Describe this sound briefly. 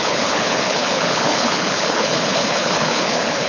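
Steady rushing of a 30 m mountain waterfall, with water pouring over rock and splashing into its pool.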